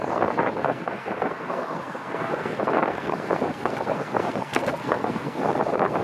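Wind buffeting the microphone of a bike-mounted camera while the road bike rides at speed: a loud, gusting rush of noise.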